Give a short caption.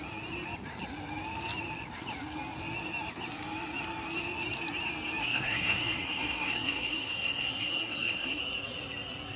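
Battery-powered children's ride-on quad driving on grass.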